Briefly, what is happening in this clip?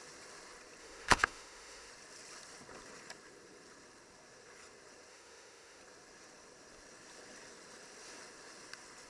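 Whitewater rapids rushing around a kayak, a steady noise that swells and eases as the boat moves through the waves. Two sharp knocks, far apart, stand out above the water.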